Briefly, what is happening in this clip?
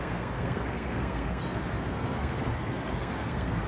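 Steady rush of stream water.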